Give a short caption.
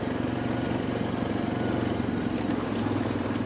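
ATV engine running.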